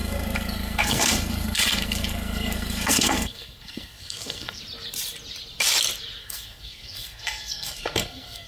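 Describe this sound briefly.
Shovels and a pick striking and scraping stony soil, with stones clattering into a metal wheelbarrow: five or six sharp strikes over a steady low mechanical hum.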